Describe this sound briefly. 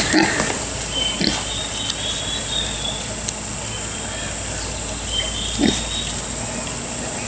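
Two-week-old Kunekune piglet grunting as it roots among twigs and grass.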